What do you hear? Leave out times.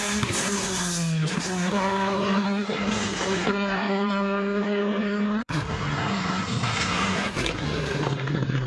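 Rally car engines running hard on a stage, several cars in turn, the revs rising and falling as they come over the crest. The sound cuts suddenly from one car to the next.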